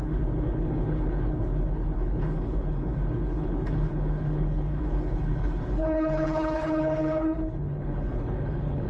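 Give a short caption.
Kurobe Gorge Railway trolley train running along the line, a steady rumble with a constant motor hum.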